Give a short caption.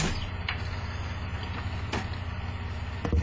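Admiral 432 automatic record changer cycling after being set to reject.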